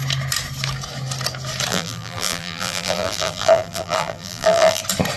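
Hands handling a vintage Darth Vader action figure's hard plastic body while pushing a zip tie through it: scattered small clicks, scratches and plastic rubbing.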